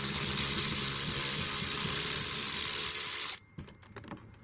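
Cordless drill running steadily, backing out a fastener that holds a car's mud flap and fender liner, then cutting off suddenly about three and a half seconds in; a few faint clicks follow.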